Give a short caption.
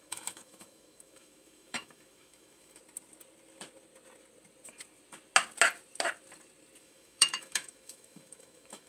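Metal utensil clinking and scraping against a frying pan and plate as garlic and shallots are stirred into oil. Scattered taps run throughout.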